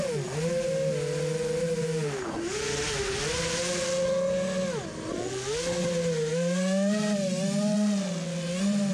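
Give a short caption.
Small FPV drone's electric motors and propellers whining loudly, the pitch sliding up and down again and again as the throttle changes.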